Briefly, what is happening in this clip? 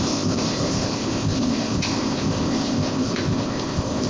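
Vegetables and fish sizzling steadily in a frying pan.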